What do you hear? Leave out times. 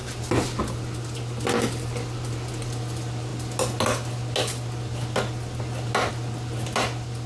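Hand-held manual can opener being cranked around a tin can.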